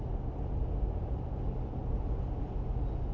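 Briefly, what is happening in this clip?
A car driving steadily: an unchanging low rumble of engine and road noise with a constant low hum.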